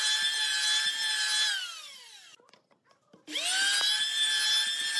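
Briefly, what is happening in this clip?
Handheld electric planer cutting along a wooden strip, a high motor whine over the shaving noise.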